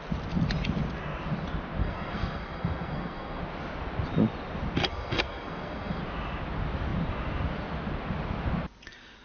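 Breezy wind buffeting the microphone with a steady rustling haze, and two sharp clicks half a second apart about four and a half seconds in. The sound cuts off about a second before the end.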